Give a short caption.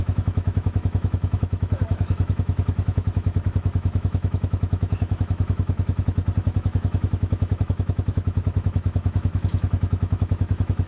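Ram 3500's Cummins turbo-diesel engine idling, a steady low rumble with a fast, even pulse.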